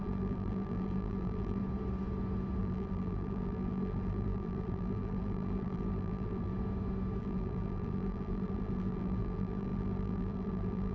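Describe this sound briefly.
Cabin noise of a CRJ-200 regional jet taxiing, its rear-mounted GE CF34 turbofans at idle: a steady low drone with a constant high whine over it.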